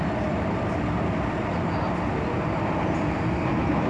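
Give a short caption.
MTR M-Train electric multiple unit running at speed, heard inside the passenger car: a steady loud rumble of wheels on the track, with a steady whine from the traction equipment.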